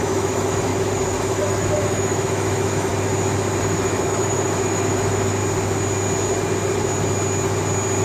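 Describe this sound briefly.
CNC milling machine cutting an aluminum plate with an end mill under flood coolant: a steady machining sound with a high whining tone and an even hiss.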